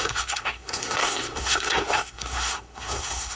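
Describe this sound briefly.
Paper and card pages of a handmade junk journal being turned and handled: a run of short rustles, scrapes and taps, a few of them louder.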